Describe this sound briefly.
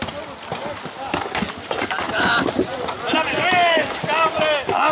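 Several riders' voices talking and calling out, not close to the microphone, over the hoofbeats of horses walking on a dirt trail.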